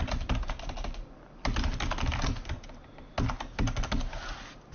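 Computer keyboard being typed on in quick bursts of keystrokes with short pauses between them.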